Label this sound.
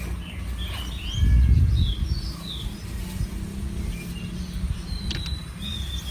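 bird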